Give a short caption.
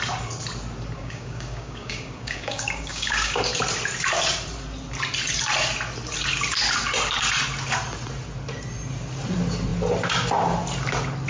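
Water splashing and trickling in a small plastic basin as hands scoop and pour water over a baby monkey being bathed, in irregular splashes, over a low steady hum.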